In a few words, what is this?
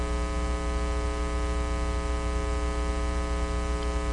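mains hum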